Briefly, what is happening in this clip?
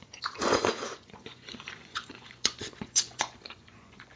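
Close-miked eating of instant ramen noodle soup: chewing with wet mouth clicks, broken by about six longer slurps of noodles and of broth sipped straight from the bowl.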